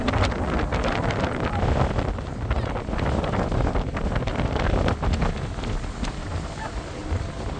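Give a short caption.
Wind buffeting the microphone: a heavy, steady low rumble with noise across all pitches.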